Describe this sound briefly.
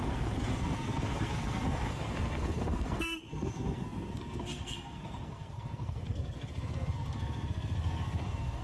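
Royal Enfield Himalayan 411 single-cylinder motorcycle engine running on the move, with wind and road noise, heard from the rider's seat.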